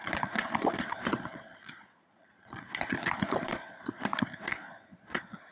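Typing on a computer keyboard: two runs of quick key clicks with a short pause between them, stopping shortly before the end.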